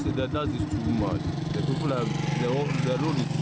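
A motorcycle engine running steadily, an even pulsing hum, with people's voices over it.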